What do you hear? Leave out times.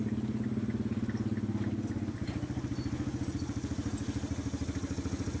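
A nearby engine idling steadily, with a fast, even pulse.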